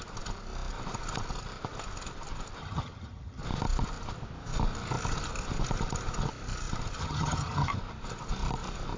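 Downhill mountain bike rattling down a rough trail: tyres on dirt and rock, with chain and suspension clatter and many sharp knocks. The sound dips briefly about three seconds in, then comes a run of loud knocks.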